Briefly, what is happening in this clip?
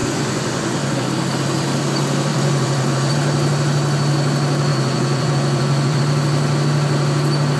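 Heavy engine running steadily with a low hum.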